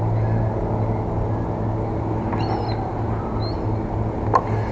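A steady low engine hum, with a few faint, high, wavering calls in the background and one sharp click near the end.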